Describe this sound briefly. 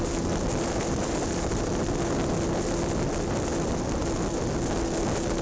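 RC model airplane's motor and propeller heard from a camera mounted on the plane: a steady drone, with wind rushing over the microphone.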